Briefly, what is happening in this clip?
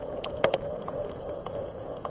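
Riding noise on a moving bicycle's camera: steady wind and road noise.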